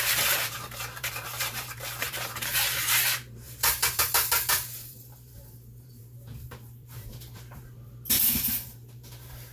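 Kitchen utensil scraping through a bowl of dry seasoned flour, then about six quick taps against the bowl about three and a half seconds in, and a short scrape near the end.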